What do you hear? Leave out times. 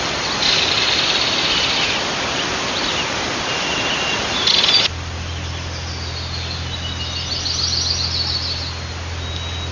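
Songbirds singing short trilling phrases again and again over a steady hiss of outdoor ambience.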